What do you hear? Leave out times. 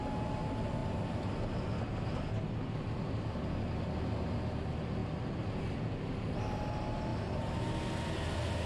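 John Deere 7530 tractor's diesel engine running steadily under plowing load, heard inside the cab, with a thin whine that drifts slightly up and down in pitch.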